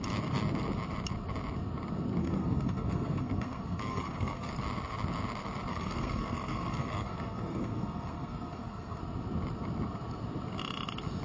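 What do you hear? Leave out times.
Bicycle riding along city streets, heard from a camera on the handlebars.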